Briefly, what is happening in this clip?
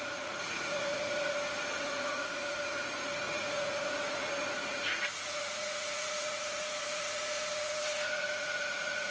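Dyson DC07 upright vacuum cleaner running and vacuuming a carpet, its motor giving a steady whine that sounds healthy, with no screech.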